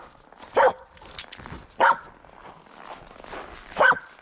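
A dog barking: four short, loud barks spaced about a second or two apart.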